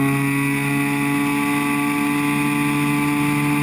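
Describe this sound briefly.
Electric motor and propeller of a ParkZone Extra 300 RC plane droning steadily in flight, muffled through the GoPro's waterproof housing on the plane.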